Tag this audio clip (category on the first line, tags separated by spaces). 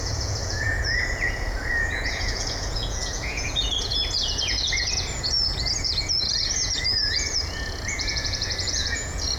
Soundscapes > Nature
alice-holt-forest nature phenological-recording raspberry-pi